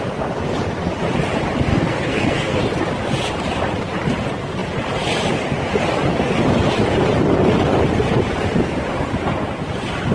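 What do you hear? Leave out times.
Wind buffeting the microphone over the steady rush and slap of choppy water against the hull of a small sailboat, a 19-foot O'Day Mariner, with a few sharper splashes of spray at the bow.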